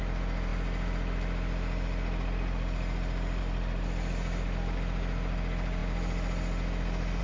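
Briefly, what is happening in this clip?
Mahindra 1626 compact tractor's three-cylinder diesel engine running steadily while the backhoe is worked.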